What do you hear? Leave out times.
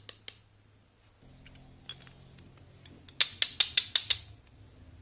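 Small plastic toy kitchen pieces clicking and tapping as they are handled and set down on a wooden floor. Single clicks are scattered between several short runs of rapid clicks.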